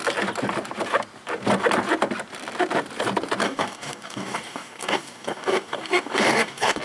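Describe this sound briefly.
Plastic retaining clips of a pickup's inside door panel popping loose as the panel is pulled off the door by hand, heard as irregular sharp clicks and knocks with scraping and rustling of the plastic panel between them.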